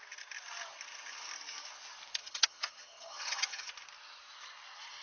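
Metal clinks and light rattling of a hand tool against a new inner tie rod as it is screwed into the steering rack, with a cluster of sharp clicks about one and a half to three and a half seconds in.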